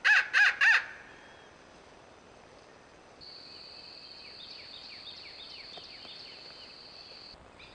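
A crow cawing three times in quick succession, harsh and loud. Afterwards a steady high-pitched buzz runs for about four seconds with a rapid series of faint chirps under it, then cuts off.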